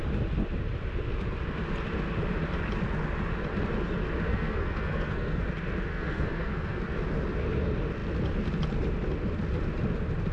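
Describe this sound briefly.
Steady wind rush and rumble on the microphone of a bicycle-mounted action camera while riding, with tyre and road noise.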